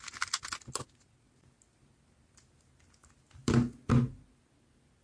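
Rapid plastic clicking of a 3x3 speed cube being turned quickly by hand for about a second. A few seconds later come two short thumps, as the cube is set down and hands come down on a Speed Stacks timer.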